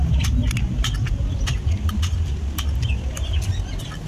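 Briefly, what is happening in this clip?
A knife chopping through freshwater snail shells against a stone in quick, irregular sharp clicks and cracks, over a low rumble. The back end of each shell is being cut off so the snail can be drawn out.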